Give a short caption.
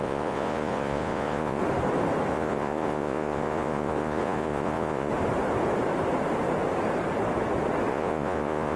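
Heavy sea surf breaking on a beach: a steady, continuous rush of waves.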